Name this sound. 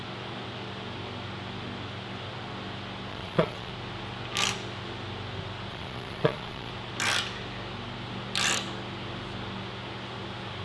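axle gears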